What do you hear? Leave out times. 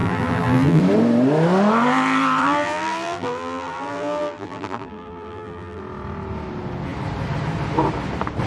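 Performance cars accelerating hard away one after another, each engine revving up steeply in pitch as it pulls off.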